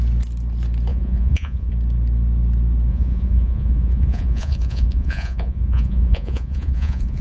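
Capsules rattling and clicking in a plastic supplement bottle as it is handled and pills are tipped out into a hand, mostly in the second half. Under it runs a loud, steady low hum.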